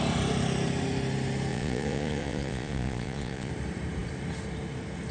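A motor vehicle engine running with a steady low hum, slowly growing quieter.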